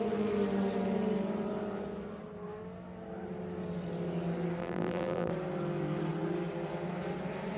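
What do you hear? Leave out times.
A small field of stock cars racing on a dirt oval, their engines running hard under throttle.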